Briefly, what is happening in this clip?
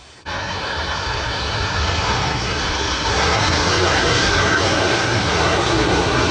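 Light splashing and dripping water as a dog paddles in a swimming pool.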